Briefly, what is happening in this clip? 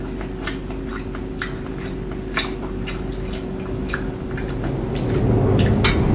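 A metal spoon clinks and scrapes against a porcelain rice bowl in scattered light clicks, along with eating sounds.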